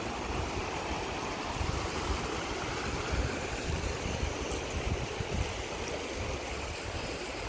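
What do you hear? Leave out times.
Whitewater rushing through the concrete channel of an artificial canoe-kayak slalom course: a steady rush of moving water.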